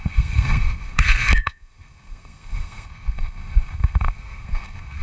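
Mountain bike rattling and knocking as it rolls down a rough dirt trail, with a low rumble of tyres and wind. Two sharp, loud knocks come about a second in, then the sound drops away for a moment before the rattling resumes.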